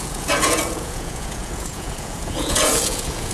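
Metal spatula scraping on a gas grill's grates twice as grilled turkey burger patties are lifted off, over a low steady hum.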